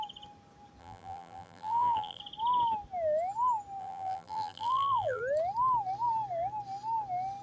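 Gold-prospecting metal detector's audio: a steady threshold tone whose pitch repeatedly wavers up and down as the coil is swept back and forth over a small gold nugget. It is a faint, small target signal.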